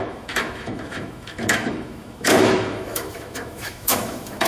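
Aluminum door panel being fitted onto an aluminum grass catcher: a series of metal clanks and rattles with a short ring, the loudest about halfway through and a few more knocks near the end.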